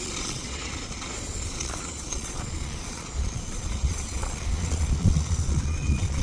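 Razor MX500 electric dirt bike running across dirt, a low rumble of motor and tyres that grows louder in the last couple of seconds as it comes closer.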